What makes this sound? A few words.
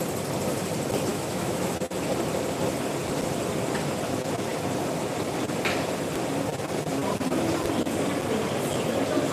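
escalator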